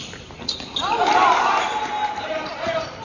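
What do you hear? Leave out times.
Basketball game in a gym: a ball bouncing on the hardwood floor as it is dribbled, with sneakers squeaking and indistinct voices calling out across the hall.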